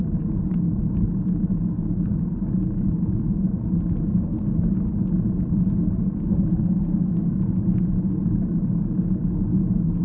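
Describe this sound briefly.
Steady low rumble of a bicycle ride heard on an action camera: wind buffeting the microphone and tyres rolling on a paved path.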